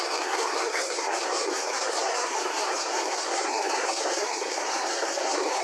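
Fast-flowing river rushing steadily, its current breaking into whitewater over shallows.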